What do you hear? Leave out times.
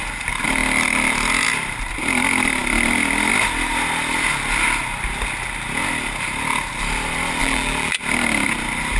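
Dirt bike engine running under the rider on a rough trail, its revs rising and falling over and over as the throttle is opened and closed. Four sharp single knocks stand out over it.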